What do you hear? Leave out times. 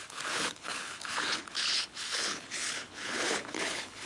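A man crying softly: uneven, shaky breaths and sniffles broken by small clicks of the mouth and throat.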